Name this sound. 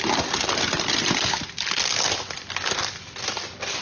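cardboard box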